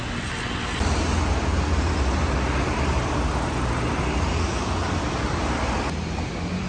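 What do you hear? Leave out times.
Outdoor city ambience: road traffic going by with a steady low rumble.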